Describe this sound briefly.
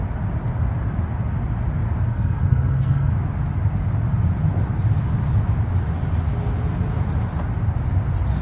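Mini RC rock crawler with a brushed 370 motor driving slowly over rocks, a steady low rumble of motor and drivetrain.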